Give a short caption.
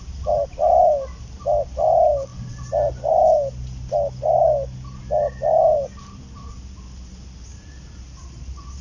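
Spotted doves cooing.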